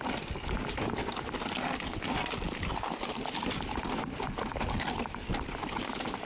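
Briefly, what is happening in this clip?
Enduro e-bike descending a rocky trail: a constant rattle and clatter of the bike's frame, chain and tyres knocking over rock, with wind on the microphone.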